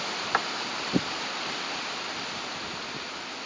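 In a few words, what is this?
ambient noise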